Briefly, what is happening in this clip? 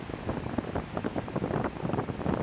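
Small North Sea waves breaking and washing up a sand beach, a steady rush of surf with wind buffeting the microphone.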